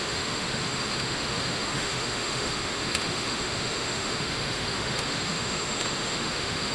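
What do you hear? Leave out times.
Steady high-pitched insect buzzing in jungle undergrowth, with leaves rustling and a few sharp snaps as leaves and stems are pulled off branches by hand.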